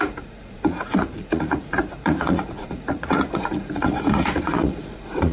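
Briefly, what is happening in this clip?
Handling noise of small plastic parts and rubber fuel line worked by hand.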